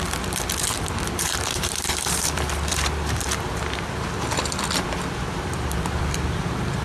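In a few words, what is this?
handling noise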